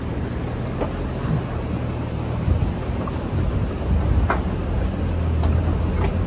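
Water rushing through a beaver dam, with the diesel engine of a Bobcat E35 mini excavator running steadily underneath. A few short sharp snaps or knocks cut through, the loudest about two-thirds of the way in.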